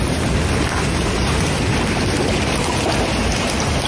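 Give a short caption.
Wind blowing over the microphone with water lapping on the lakeshore.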